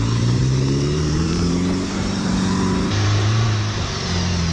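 Off-road 4x4's engine revving in mud: the revs climb over the first three seconds, then it runs at steadier revs that step down and back up.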